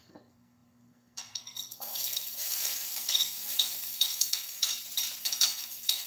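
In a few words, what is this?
frying food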